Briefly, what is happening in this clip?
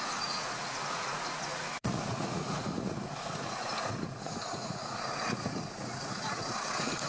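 Steady outdoor background noise of distant vehicle traffic.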